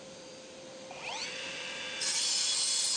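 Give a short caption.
Evolution sliding mitre saw, heard faintly.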